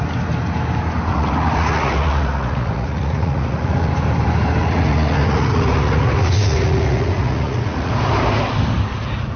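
Highway traffic passing close by: car and truck engines give a steady low rumble that swells as vehicles go past, loudest about two-thirds of the way through, where a passing vehicle adds a brief hiss of tyres and wind.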